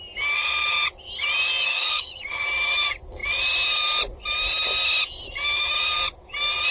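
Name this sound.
peregrine falcon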